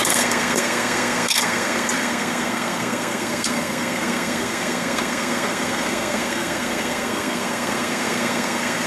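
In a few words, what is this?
teaspoon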